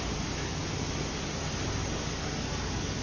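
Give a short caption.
Steady, even rush of machinery noise from an SMT circuit-board production line, with a low hum underneath.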